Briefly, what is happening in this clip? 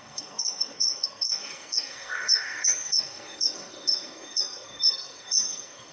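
Common kingfisher calling.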